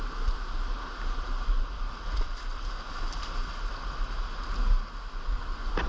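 Fast river water rushing over rapids, with wind buffeting the microphone as a low rumble. A quick cluster of sharp sounds stands out about five and a half seconds in.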